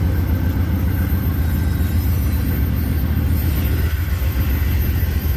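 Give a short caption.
Diesel-electric freight locomotives leading a grain train roll slowly past at close range with a steady deep engine rumble.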